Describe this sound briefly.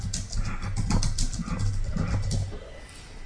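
Computer mouse clicking, four sharp clicks.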